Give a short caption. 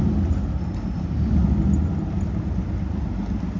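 Road traffic.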